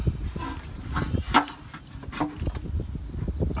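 The steel transmission pan of a Ford FMX automatic being worked loose and lowered by hand: a few light knocks and scrapes over a low rumble.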